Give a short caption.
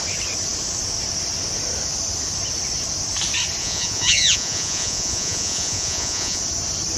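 Insects shrilling steadily in a high, even drone.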